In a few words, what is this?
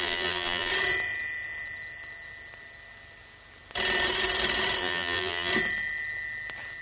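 telephone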